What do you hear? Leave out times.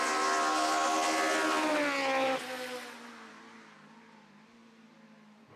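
A small touring-class hillclimb race car at high revs, coming close and going past.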